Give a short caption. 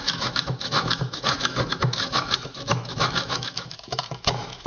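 A steel chisel scraping and chipping thick, crusted rust off the iron hilt of a WWI German Ersatz bayonet.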